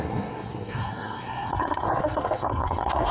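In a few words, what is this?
voices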